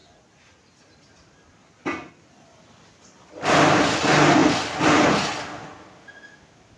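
Steel lever mechanism of a manual concrete block press: a single knock about one and a half seconds in, then a loud metallic scraping and clanking in two surges lasting about two seconds as the long handle is swung up.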